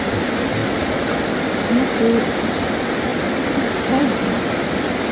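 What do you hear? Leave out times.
Steady high-pitched insect chorus.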